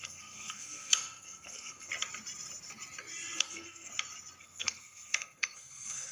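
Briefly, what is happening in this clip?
Lathe cross-slide feed screw being wound out by its handwheel and pulled free of the slide: irregular metallic clicks and light rattles of the screw, handle and loose hardware.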